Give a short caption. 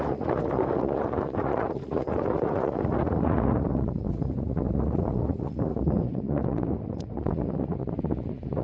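Loud rustling and crackling of leafy branches as sheep crowd in and pull at them, with wind rumbling on the microphone.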